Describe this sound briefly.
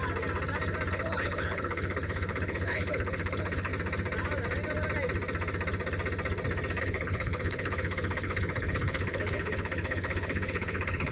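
Powertrac 439 Plus tractor's diesel engine running steadily.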